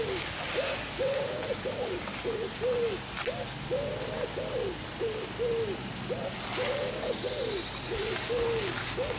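A dove cooing over and over in short phrases of two or three soft, low coos, with one sharp click about three seconds in.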